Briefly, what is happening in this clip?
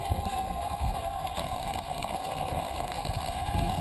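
Steady rush of wind and tyre noise from a recumbent trike rolling fast on asphalt, heard on a camera riding on the trike, with a constant hum underneath.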